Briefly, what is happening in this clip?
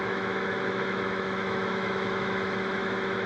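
Rotax 582 two-stroke twin engine of a powered parachute running at a steady speed, with no rise or fall in pitch.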